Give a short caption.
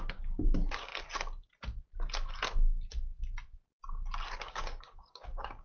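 A trading-card hobby box being opened by hand and its foil card packs pulled out: irregular crinkling, rustling and small clicks of cardboard and foil wrappers.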